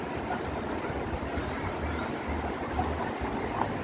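Shallow river water rushing steadily over rocks in a small rapid, with a low, uneven rumble underneath.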